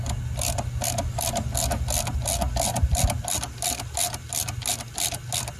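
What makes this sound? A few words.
ratchet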